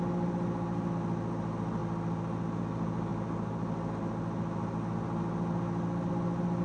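Cessna 172S's four-cylinder Lycoming engine and propeller droning steadily, heard from inside the cockpit on short final approach.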